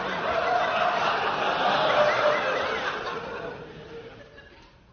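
Studio audience laughing, dying away over about four seconds, with a single faint click near the end.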